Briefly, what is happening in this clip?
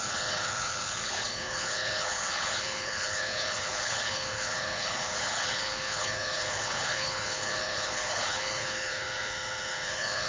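Philips Norelco MG9000 cordless trimmer running with a steady buzz while clipping hair short on a head through a 1 mm guard.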